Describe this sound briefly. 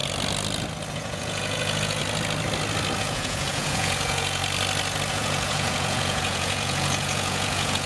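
The freshly rebuilt four-cylinder gas engine of a McCormick WBK tractor running at a steady idle.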